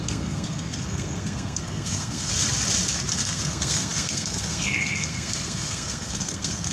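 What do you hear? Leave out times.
Dry leaf litter rustling as macaques shift about on the forest floor, over a steady low hum and a high hiss.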